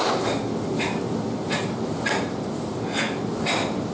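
A barefoot karateka moving through stances and strikes makes a series of short, sharp snaps and swishes of gi cloth and feet. There are about seven in four seconds, the loudest at the very start.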